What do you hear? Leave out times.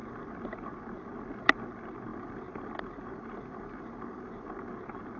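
Steady, muffled rolling noise of a bicycle ride picked up by a bike-mounted camera: tyre and wind noise on the microphone. A handful of sharp knocks come through.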